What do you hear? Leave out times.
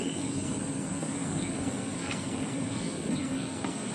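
Outdoor ambience: birds chirping in short high calls scattered throughout, over a steady low hum and a constant high-pitched drone.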